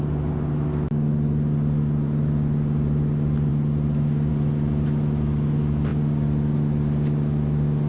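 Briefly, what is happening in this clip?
Steady low mechanical hum of barn machinery.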